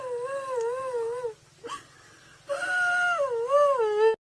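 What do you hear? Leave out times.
A dog whining.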